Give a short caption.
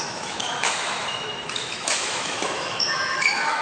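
Doubles badminton play in a large indoor hall: repeated sharp racket hits on the shuttlecock and players' footfalls on the court, with voices talking throughout.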